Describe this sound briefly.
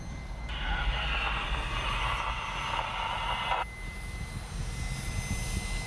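Freight train of refrigerated boxcars rolling past at close range: a steady rumble and clatter of steel wheels on the rail.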